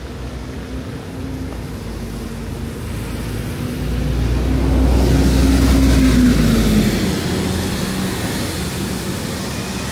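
A car passing close by on a wet street. The engine hum and the tyre hiss on wet pavement swell to a peak a little past halfway, the engine tone drops in pitch as it goes by, and then the hiss fades.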